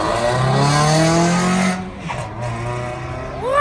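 Car with its resonator and secondary catalytic converter deleted and the muffler kept, accelerating hard past. The exhaust note climbs steadily for about two seconds, then falls to a lower, steadier note. A short rising cry comes near the end.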